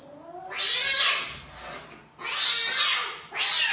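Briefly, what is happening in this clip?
A cat hissing and yowling in four drawn-out bursts, each with a falling cry through the hiss: a defensive warning.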